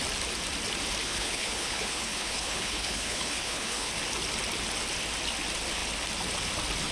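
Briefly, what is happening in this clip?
Stream water running steadily, a continuous even rush with a faint low rumble underneath.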